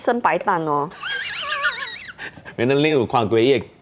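People talking, and between the words a high-pitched, wavering voice sound lasting about a second and a half.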